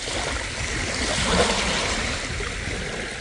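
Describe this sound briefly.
Ocean waves breaking and washing up a beach.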